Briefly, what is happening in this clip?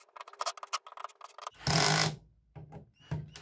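Clicks, knocks and scrapes of metal and wooden parts being handled and fitted by hand on a homemade lathe's carriage and rails.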